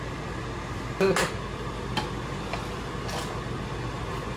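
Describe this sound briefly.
Steady low hum with a few knocks and clinks of cookware and utensils.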